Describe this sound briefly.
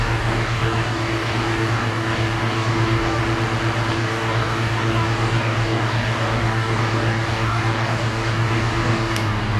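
Electric table fan running with a steady whir and motor hum.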